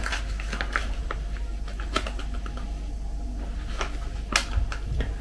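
Plastic stand-up food pouch crinkling and crackling as it is handled, in scattered sharp clicks, one louder crackle a little before four and a half seconds in.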